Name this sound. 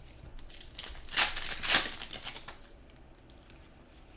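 card pack wrapper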